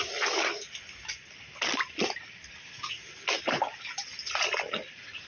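Feet splashing through a shallow, rocky creek: several separate sloshing steps, some in quick pairs, over the faint running of the water.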